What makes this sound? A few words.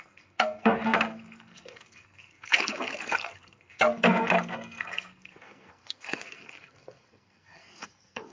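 pouring liquid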